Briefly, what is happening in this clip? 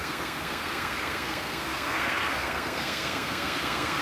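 Distant jet engines of a Boeing 747-8F taxiing off the runway: a steady rumble with a constant whine.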